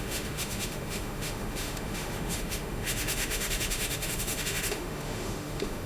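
Ink-loaded paintbrush scratching faintly across paper in short, irregular strokes. About three seconds in comes a two-second run of rapid scrubbing strokes, about ten a second, and there is a single tap near the end.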